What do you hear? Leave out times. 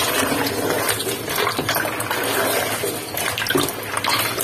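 Kitchen tap running into a bowl of diced eggplant while hands rinse the pieces.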